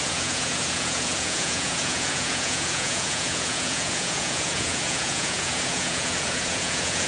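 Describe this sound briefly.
Concrete mixer truck running steadily, a low engine hum under a loud, even hiss of wet concrete sliding down the steel chute.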